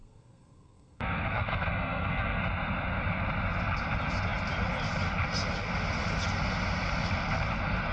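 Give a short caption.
Television static.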